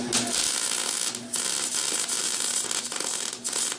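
Wire-feed (MIG) welder arc crackling and sizzling as a bead is laid on the steel end of a lawn roller, in runs with a few short breaks; the arc stops just before the end.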